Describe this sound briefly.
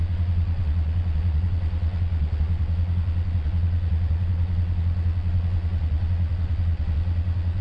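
Polaris General XP4 1000's ProStar twin-cylinder engine idling while parked, a steady low hum.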